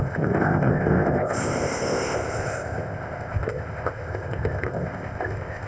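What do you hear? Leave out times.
Underwater sound recorded on a scuba dive.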